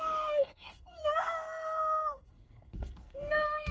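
A child's voice making long, drawn-out wailing cries at a steady pitch, three in a row, the mock crying of a pretend injury. A low thump or bump comes just before the last cry.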